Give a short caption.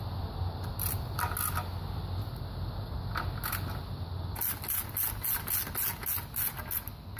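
Hand ratchet wrench clicking as small bolts are run into an engine's timing chain cover.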